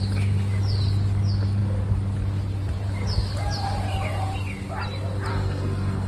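Birds calling: a run of short, high chirps that drop in pitch, coming every second or so, over a steady low hum.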